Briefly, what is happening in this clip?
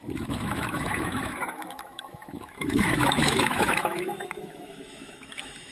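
A scuba diver's regulator exhaling.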